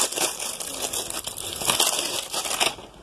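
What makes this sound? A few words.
plastic bag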